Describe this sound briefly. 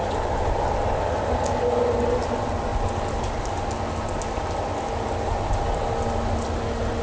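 Heavy rain falling, with sharp ticks of drops striking close by over a low, even rumble.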